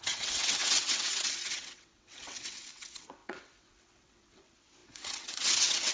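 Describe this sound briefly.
Tissue paper crinkling and rustling as it is folded back by hand, in two long stretches, with a few soft knocks from handling the box and boot.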